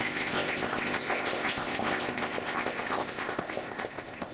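Audience applauding: a dense, even patter of many hands clapping, fading out near the end.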